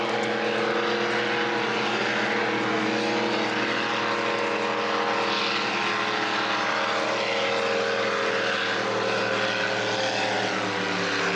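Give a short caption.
Racing powerboat engines running at speed.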